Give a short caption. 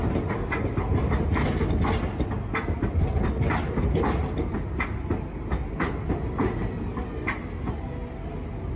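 A Hiroshima Electric Railway 3950-series 'Green Liner' articulated tram rolling slowly over points and rail crossings, its wheels clacking at uneven intervals over a low rumble.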